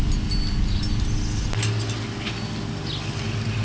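A small hand garden tool digging and scraping in rocky soil at the base of a fence to pull out a young rose, with the low rumble of the phone being handled. A single sharp click comes a little under two seconds in, then a steady low hum.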